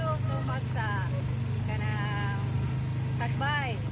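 Motorcycle engine of a tricycle (motorcycle with sidecar) running steadily while under way, a constant low drone, with a woman's voice talking over it.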